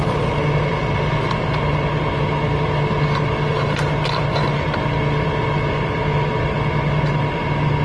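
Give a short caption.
A steady mechanical hum with several fixed pitches drones throughout.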